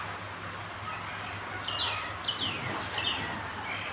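Small birds chirping faintly in the background: a handful of short, quick falling notes from about halfway in, over a steady low hum.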